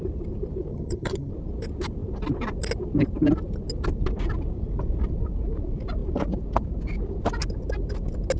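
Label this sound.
glass bottle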